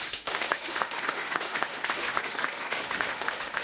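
An audience applauding: many hands clapping together in a steady patter.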